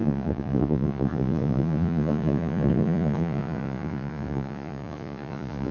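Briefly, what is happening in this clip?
City street traffic going by steadily.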